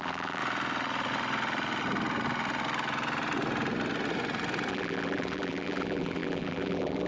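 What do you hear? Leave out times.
Single-cylinder diesel engine of a two-wheel walking tractor running steadily under load as it hauls a trailer of rice sacks through mud.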